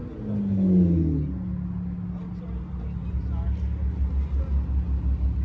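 Car engine running on the street: a falling engine note about half a second in, then a steady low hum with a pulsing rumble.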